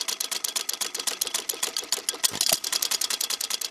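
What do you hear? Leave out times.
Stuart Little Major hit-and-miss engine running with a fast, even ticking clatter.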